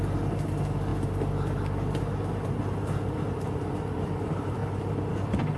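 International tractor engine running steadily while hauling a full load of firewood, with a light knock near the end.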